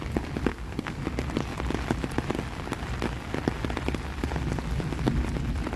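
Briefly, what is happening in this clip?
Steady heavy rain falling, with many close drops ticking sharply.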